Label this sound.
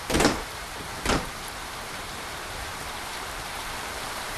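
rain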